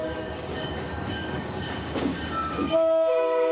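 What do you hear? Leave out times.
A diesel locomotive's Nathan K3L three-chime air horn sounds three blasts.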